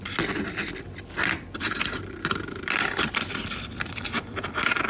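A small telephone ceramic microphone capsule being pried apart by hand: irregular clicks and short scrapes from its plastic housing and foil wrapping.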